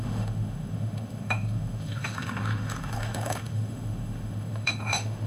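Water poured briefly into a white porcelain gaiwan, then two quick ringing clinks of the porcelain lid being set on the cup, near the end.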